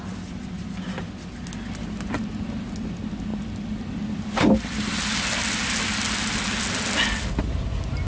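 Small wood fire crackling with scattered light clicks. About four and a half seconds in comes a single sharp knock, the loudest sound, then a steady hiss for about three seconds that stops suddenly.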